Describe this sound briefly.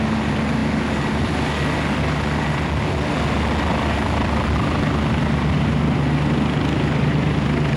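Medical helicopter's rotor and turbine engines running steadily as it lands.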